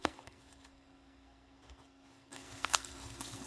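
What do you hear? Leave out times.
Bubble wrap crinkling and rustling as hands unwrap it, with many sharp crackles.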